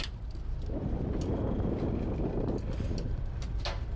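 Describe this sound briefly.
A small fishing boat's engine runs with a steady low rumble, with wind on the microphone.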